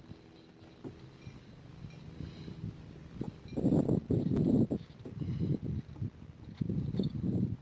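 A small boat under way on the water, with a steady low motor hum. Irregular rough bursts of noise set in about three and a half seconds in and again near the end.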